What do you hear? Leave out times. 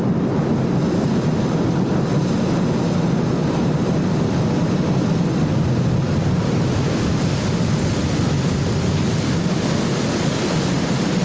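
Car ferry's engines and propellers running, a loud steady low drone heard from the open car deck as the ship manoeuvres into its berth.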